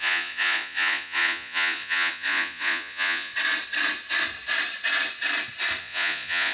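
Simulated steam-locomotive exhaust chuffing from an H0 scale model of the Portuguese CP 110/117 steam locomotive as it runs: a steady beat of nearly three chuffs a second.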